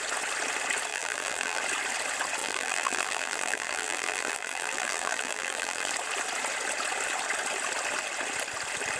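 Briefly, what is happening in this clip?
Shallow stream running steadily over a rocky, gravelly bed.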